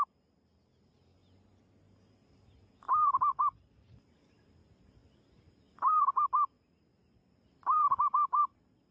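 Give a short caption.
Zebra dove (perkutut) cooing.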